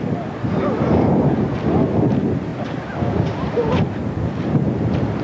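Wind buffeting a camcorder's microphone, a rough, steady rush that sits mostly low.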